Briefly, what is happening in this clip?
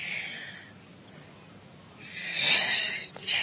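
A person's breathy, unvoiced mouth sounds in four short bursts.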